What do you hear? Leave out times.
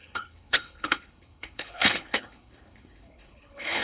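Velocette LE clutch plates being handled on a workbench: scattered light clicks and knocks of steel and friction plates against each other.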